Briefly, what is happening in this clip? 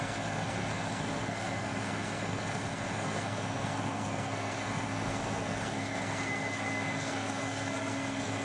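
Case IH combine harvester running under load while harvesting grain: a steady engine and threshing drone with a thin, constant high whine over it.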